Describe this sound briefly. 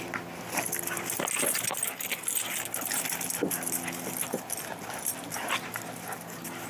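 A Doberman chewing and mouthing a torn basketball.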